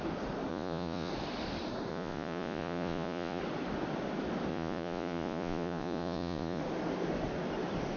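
Steady wind noise on the microphone over the wash of the sea, with two soft swells of higher hiss and no distinct events.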